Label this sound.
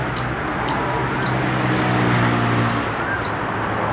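squirrel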